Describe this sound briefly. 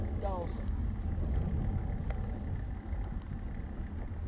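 Wind buffeting a GoPro's microphone while a recumbent trike rolls along a street, giving a steady low rumble. A few short sharp clicks and rattles come through it.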